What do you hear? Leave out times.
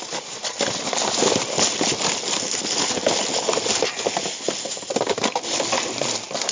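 Black plastic garbage bags crinkling and rustling as a gloved hand rummages through them, with irregular clicks and knocks throughout.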